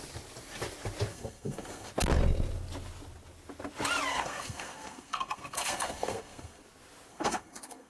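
Cab door of a Cat 972M XE wheel loader pulled shut with a heavy thunk about one and a half seconds in, followed by scattered faint clicks and knocks.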